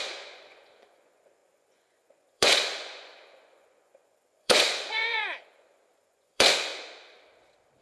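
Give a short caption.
Shotgun shots in irregular strings, about fifteen loud sharp reports each trailing off in an echo, with two fainter pops after the first.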